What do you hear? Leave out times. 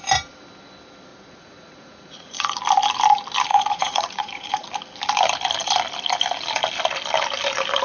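Liquid poured into a Pyrex glass measuring cup of gelatin mixture and stirred with a metal utensil that ticks and clinks rapidly against the glass.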